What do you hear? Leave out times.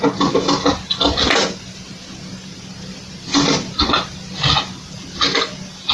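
Computer keyboard keystrokes: groups of quick key clicks separated by short pauses as an entry is typed into a spreadsheet cell.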